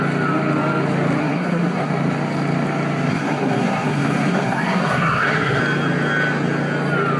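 Electric RC aerobatic plane's motor and propeller whining. The pitch rises about four and a half seconds in as the plane comes by low, holds, then falls away near the end, over a steady low hum.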